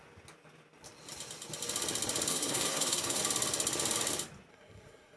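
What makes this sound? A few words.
sewing machine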